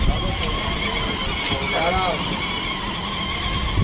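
Strong sea breeze buffeting the phone's microphone in a continuous low rumble, with voices of people around. A short pitched call, rising then falling, comes about two seconds in.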